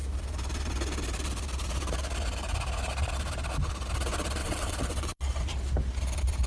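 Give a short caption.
Pencil drawing on paper held on a clipboard: soft scratching and rubbing strokes over a low steady hum.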